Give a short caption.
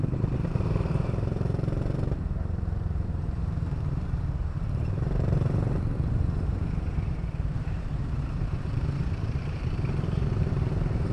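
Motorcycle engine running at low speed in slow city traffic, with the steady noise of surrounding vehicles.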